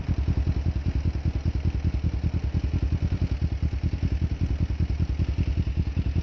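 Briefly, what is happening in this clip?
Kawasaki Ninja 500R's parallel-twin engine with a Delkevic Mini 8 slip-on muffler, running steadily as the bike is ridden at low speed through a cone weave and tight circles.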